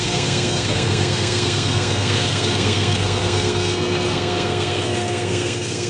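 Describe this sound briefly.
Covered hopper wagons of a long freight train rolling past on a curve: a continuous rumble of wheels on rail, with a thin steady squeal from the wheels over it.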